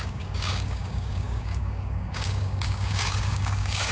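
Footsteps crunching through dry fallen leaves, a few separate steps, over a steady low rumble.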